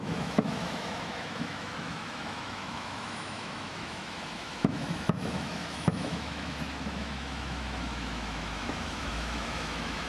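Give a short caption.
Distant aerial fireworks shells bursting: many sharp bangs at irregular intervals, sometimes two or three in quick succession, over steady background noise.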